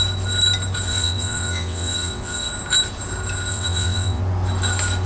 Soundscapes > Urban
metal tubes concrete
Small small metal tube softly brushed against concrete. Recorder with a Zoom h1n.
brushed, metal, tube